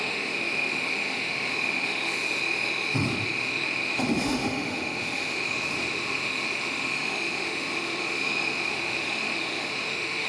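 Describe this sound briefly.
A 2400 mm stretch film rewinding machine running steadily with a constant high whine.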